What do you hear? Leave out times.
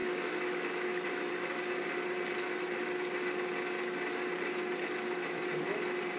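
Electric stand mixer with a wire whisk beating liquid cake batter: a steady motor hum with a constant whine.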